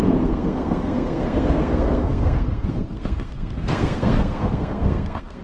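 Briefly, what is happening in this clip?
Snowboard riding on groomed snow, its edges hissing and scraping in a steady rush.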